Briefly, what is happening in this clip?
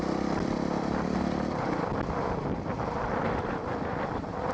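Dirt bike engine running under changing throttle on a rough trail, its note swelling and easing as the rider accelerates and backs off.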